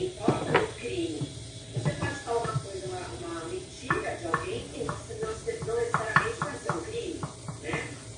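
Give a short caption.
A few light knocks from a wooden spoon and pan under faint background talk.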